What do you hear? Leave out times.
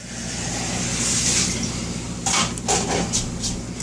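Handheld dog nail clippers snipping through a dog's toenails.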